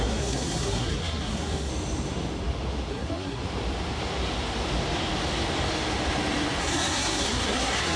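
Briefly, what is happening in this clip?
Paris Métro MF67 steel-wheeled train running through the station: a loud low rumble of wheels on rail with some wheel squeal.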